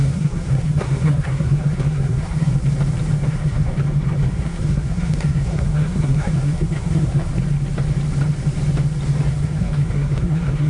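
Pere Marquette 1225, a Lima-built 2-8-4 Berkshire steam locomotive, running along the track, heard from its front: a steady low rumble with a few faint clicks.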